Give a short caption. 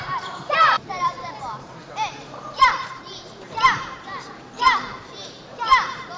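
Children's voices shouting together in time with karate techniques, short sharp calls of the kind used for counting and kiai.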